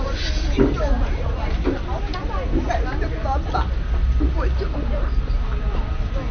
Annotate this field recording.
wochenmarkt, refrath, gang zwischen ständen, mittags, soundmap nrw - social ambiences - topograpgic field recordings